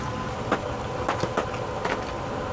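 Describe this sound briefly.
Rain dripping onto the tent: irregular light drips and ticks throughout.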